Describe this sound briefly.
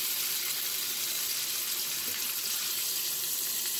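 Ribeye steak searing in butter in a skillet, a steady sizzle throughout. A few sharp clicks of metal utensils against the pan as the steak is handled.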